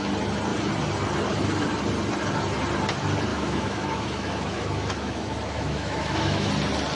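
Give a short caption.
Single roller magnetic separator running with material feeding over its magnetic roller: a steady machine hum over an even mechanical rush.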